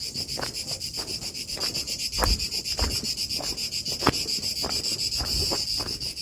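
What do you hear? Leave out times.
Steady high chirring of insects.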